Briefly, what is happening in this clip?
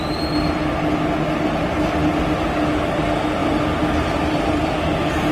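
Goods train hauled by a WAG-5HA electric locomotive rolling past.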